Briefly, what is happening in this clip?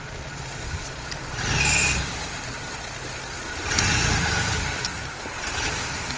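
Engine of a chopped 1949 Chevrolet rat rod running at low speed.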